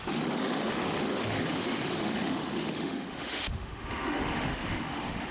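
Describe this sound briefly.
Snowboard sliding and scraping over hard-packed snow with wind buffeting the microphone, changing abruptly several times as clips cut.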